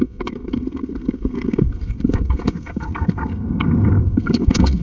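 Hands working on the air-intake tube, engine cover and hoses in an engine bay: a scatter of small plastic clicks and taps, with one sharp knock near the end.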